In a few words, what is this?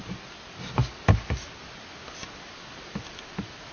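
knocking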